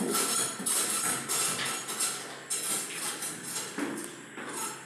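Irregular metallic clicks and clinks of hand tools worked against an electrical fitting on a wall, coming thick and fast at first and thinning out toward the end.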